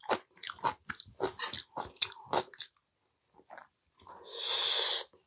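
Close-miked wet chewing and lip-smacking, a quick run of smacks and clicks that pauses about halfway. This is followed by a longer hissing rush of noise about four and a half seconds in.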